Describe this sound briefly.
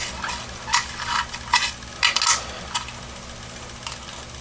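Small sharp plastic clicks and taps as a plastic screw-in tripod clip is handled and fitted to a clear plastic action-camera housing.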